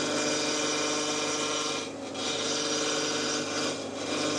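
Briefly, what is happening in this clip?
Wood lathe spinning a segmented bowl blank at about 1,000 rpm while a hand-held turning tool cuts the corners off its outside.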